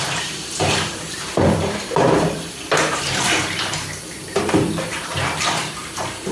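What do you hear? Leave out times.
Kitchen tap running into a sink and plastic basin while leafy greens are washed by hand, with splashing and knocks of the basin and hands against the stainless steel pot and sink.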